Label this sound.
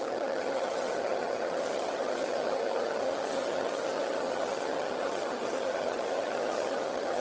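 airbrush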